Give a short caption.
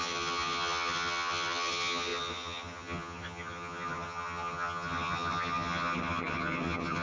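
Scuba diver breathing through a regulator underwater.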